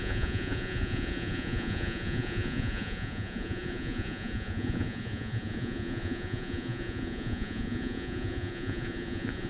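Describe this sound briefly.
Sea-Doo personal watercraft engine running under way at steady cruising speed.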